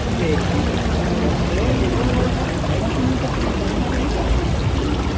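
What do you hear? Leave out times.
Water running and splashing steadily, with a murmur of voices behind it.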